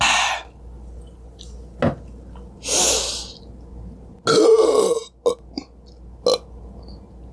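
A woman burping loudly about four and a half seconds in, just after drinking from a can, with a few shorter breathy noises and a small click earlier on.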